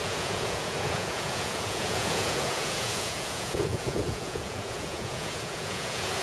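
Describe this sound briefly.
Heavy storm surf crashing against a stone seawall and washing over it, with strong wind buffeting the microphone.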